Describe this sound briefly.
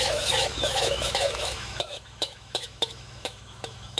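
Garlic, chilli and curry leaves frying in melted butter in a wok, sizzling loudly with spitting.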